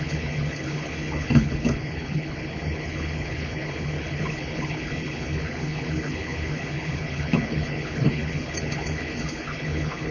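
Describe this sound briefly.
Steady hiss of running water, with scattered sharp clicks and knocks from hands working the metal fittings of a braided steel toilet supply hose.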